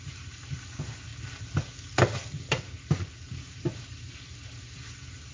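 Wooden spatula stirring broccoli and potatoes in a stainless steel frying pan over a steady sizzle, with several sharp knocks and scrapes of the spatula against the pan between about one and a half and three and a half seconds in.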